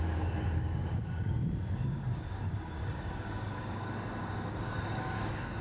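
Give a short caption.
Diesel locomotive engine running as the unit moves slowly through the yard.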